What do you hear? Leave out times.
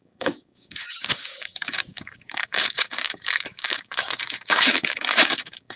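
A baseball card pack wrapper being torn open and crinkled by hand.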